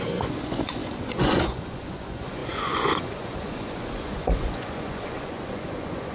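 Small handling sounds at a wooden camp table over a steady faint hiss. There are two sharp clicks in the first second, short breathy rustles around one and a half and three seconds, and a single knock about four and a half seconds in, as a wooden kuksa cup is set down on the wooden table.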